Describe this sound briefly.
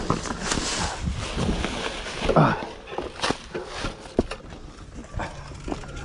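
Mountain bike rolling over a rocky, leaf-covered trail: tyres crunching through leaves and over rock, with frequent clicks and rattles from the bike and a low rumble of wind on the microphone.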